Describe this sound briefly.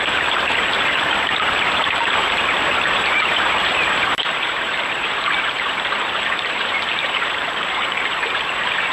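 A small stream trickling steadily over stones.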